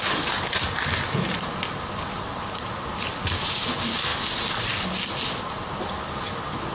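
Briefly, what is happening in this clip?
Thin paper sandwich bags rustling and crinkling as they are handled by hand, laid onto a stack and smoothed flat.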